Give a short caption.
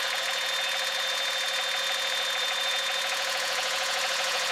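A steady shrill warning buzzer sounds.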